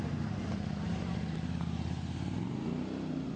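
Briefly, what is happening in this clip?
Street traffic of small engines running.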